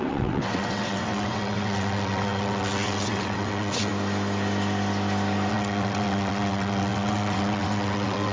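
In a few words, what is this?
machinery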